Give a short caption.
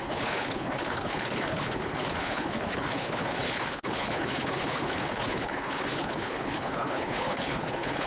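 Noise inside a moving vehicle's cabin on a gravel road: tyres running over gravel and the engine under way, with steady rattling and clatter.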